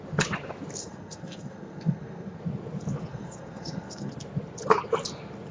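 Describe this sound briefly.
Plastic packaging of a sealed Blu-ray case being worked at by hand: scattered crinkles and sharp clicks, a handful of them spread apart, as the tight seal resists opening.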